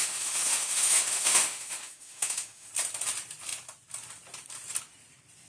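Plastic chips packet crinkling as it is handled: dense rustling for about two seconds, then a few scattered crackles that die away about four and a half seconds in.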